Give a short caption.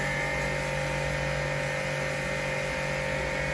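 Electric water pump of an air-conditioner washing kit running steadily with a constant hum.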